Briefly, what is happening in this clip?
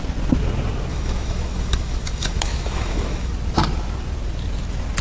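A low steady hum with about nine small, separate clicks and knocks scattered through it, like objects being handled in a quiet church.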